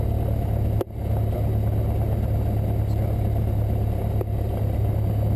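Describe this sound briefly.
Cessna 172 Skyhawk's piston engine and propeller at low power, heard inside the cabin as the plane slows on the landing rollout and taxis.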